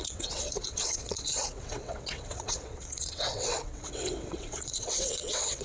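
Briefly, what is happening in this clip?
Close-miked mouth sounds of a person eating fried flat rice noodles (kwetiau goreng).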